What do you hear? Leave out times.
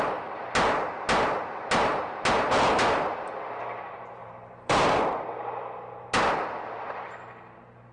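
Shots from a small .25 ACP Raven pocket pistol, some in quick strings and some spaced out singly, each a sharp crack with a long echoing tail in the indoor range.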